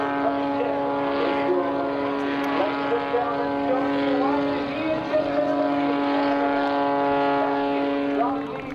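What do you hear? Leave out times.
Aerobatic biplane's piston engine and propeller droning steadily at high power through a slow, nose-high pass. The pitch holds steady for about two-thirds of the time.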